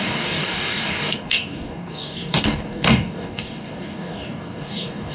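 Cigar lighter clicking, a handful of sharp clicks between about a second and a half and three seconds in, as a cigar is lit. Faint bird chirps throughout.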